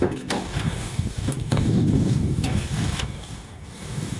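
A trowel spreading and smearing wet refractory cement across the metal inside of a gas grill, making rough scraping and rubbing sounds with a few sharper scrapes.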